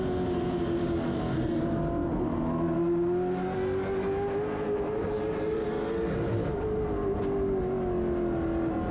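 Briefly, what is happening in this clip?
NASCAR late model stock car's V8 engine heard from inside the cockpit at racing speed.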